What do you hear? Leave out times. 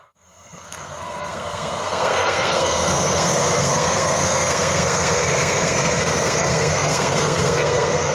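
Calgary CTrain light-rail trains passing along the track.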